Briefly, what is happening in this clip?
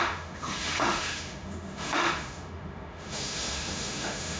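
Kitchen work with water and dishes.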